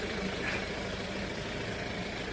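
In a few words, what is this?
van engine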